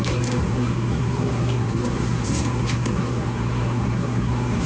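Tarot cards being dealt and laid down on a table: short card slaps and slides come in three small clusters, a couple of seconds apart. A steady low hum sits underneath.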